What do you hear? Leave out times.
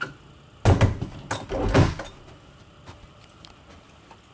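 An interior door being handled and opened: a quick run of latch clicks and light knocks.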